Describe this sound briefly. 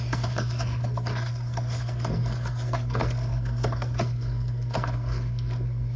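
Cat's claws scratching and pawing at a cardboard scratching pad: about a dozen faint, irregular scrapes and clicks over a steady low hum.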